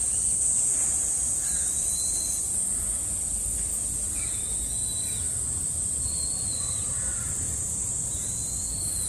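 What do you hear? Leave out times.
A steady high-pitched insect drone with many short high chirps at irregular intervals, over a low outdoor rumble.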